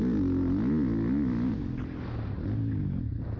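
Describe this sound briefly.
Dirt bike engine being ridden on a motocross track, heard from on board.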